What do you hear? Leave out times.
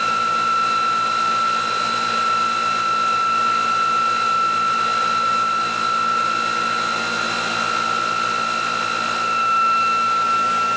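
Electric drive motor of a bench test rig running at speed, a steady high-pitched whine with a few overtones over a low hum.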